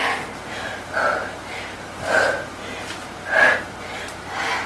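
A woman breathing hard from exertion, a forceful breath with each push-up: five breaths about a second apart.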